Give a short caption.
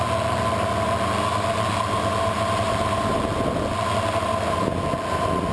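Multirotor drone's electric motors and propellers running steadily in flight, heard from the craft's onboard camera: a loud, even whine with two steady tones over a rushing hiss.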